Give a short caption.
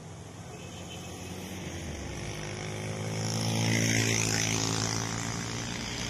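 Motor vehicles driving past on a road, one after another.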